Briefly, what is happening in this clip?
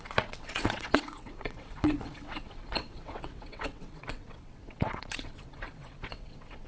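Close-miked chewing and wet mouth clicks of a person eating a soft pink filled bun.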